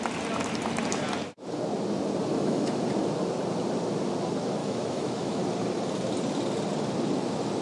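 Steady outdoor background noise, an even wind-like hiss with no distinct events. It drops out sharply for an instant about one and a half seconds in.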